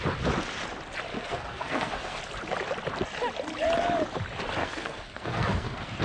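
Small waves slapping and splashing against the nose of a stand-up paddleboard, with wind buffeting the microphone. A brief faint tone rises and falls about halfway through.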